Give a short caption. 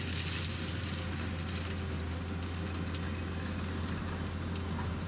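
Heavy diesel engine of earthmoving equipment running at a steady speed, a constant low drone.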